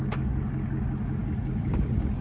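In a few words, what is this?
car exhaust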